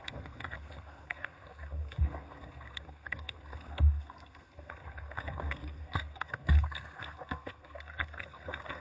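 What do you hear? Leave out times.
Kayak paddle strokes splashing and water washing against the bow of a whitewater kayak, in an irregular rhythm, with a few louder low thumps.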